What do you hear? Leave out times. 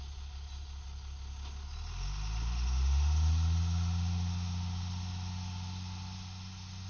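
International garbage truck's diesel engine held at raised revs to drive the hydraulic packer of its New Way rear loader.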